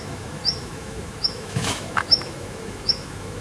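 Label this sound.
black redstart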